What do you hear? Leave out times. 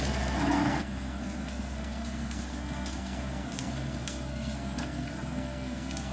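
Diesel engine of a compact track loader running steadily under load as it works a grapple.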